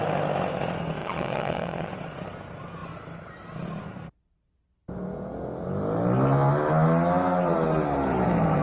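Small motorcycle engine running steadily and fading as it rides away, then cut off by a moment of silence about four and a half seconds in. After that, a motorcycle engine comes closer and gets louder, its pitch rising and then falling as it revs.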